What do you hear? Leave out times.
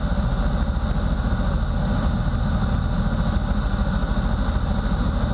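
Bushby Mustang II light aircraft's piston engine and propeller running steadily, heard from inside the cockpit on final approach.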